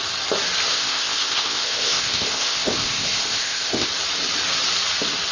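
Lobia (black-eyed beans) sizzling steadily in oil and masala in a non-stick karahi while being stirred with a wooden spatula, which gives a few light knocks against the pan. The beans are being bhuna-fried in masala that has already released its oil.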